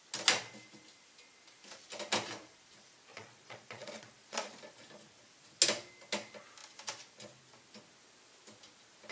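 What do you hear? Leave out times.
Stainless-steel bars and shelf of a pole-mounted kitchen rack being fitted into place by hand: irregular metal clicks, knocks and clinks, a few of them ringing briefly.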